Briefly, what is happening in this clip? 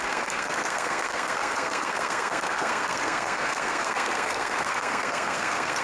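An audience applauding, a dense, even clapping.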